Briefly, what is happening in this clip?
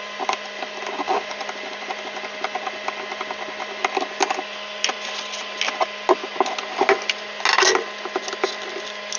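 Small screws being undone with a screwdriver and the side panels of a JVC GX-78 video camera handled.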